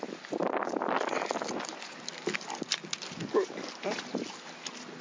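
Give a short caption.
Oyster knife prying and scraping at oyster shells on a rock.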